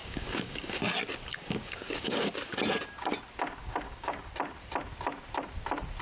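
Chef's knife chopping cucumber on a wooden cutting board: a few slower cuts, then a fast, even run of about five knife strikes a second on the board.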